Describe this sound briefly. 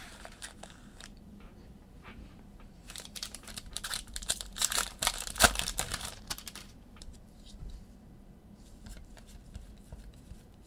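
Plastic wrap and foil packs of trading cards being torn open, with crinkling wrapper noise and cards being handled.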